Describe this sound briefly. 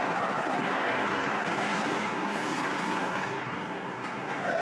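Ice hockey play on a rink: continuous scraping of skate blades on the ice and stick-and-puck noise, with short shouted calls from players.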